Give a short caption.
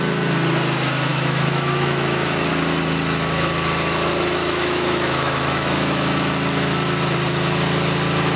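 Propane-fuelled WerkMaster Titan XT floor grinder, its 21 HP Kawasaki engine running steadily under load as the diamond tooling grinds cut-back carpet glue off concrete.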